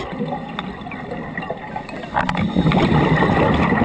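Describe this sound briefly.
Scuba diver breathing through a regulator.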